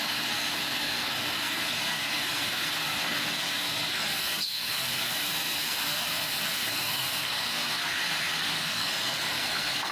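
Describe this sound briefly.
Steady loud hiss and high whine of running woodworking machinery, with three light knocks.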